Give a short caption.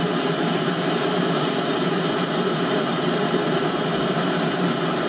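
Ocean surf heard as a steady, even roar of waves, with no single break standing out.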